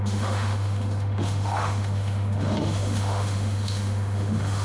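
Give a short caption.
Wooden spatula stirring fusilli pasta through thick tomato sauce in a metal pot: soft, wet squelching and occasional light scrapes against the pan, over a steady low hum.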